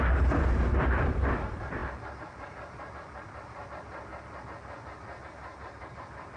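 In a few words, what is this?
steam locomotive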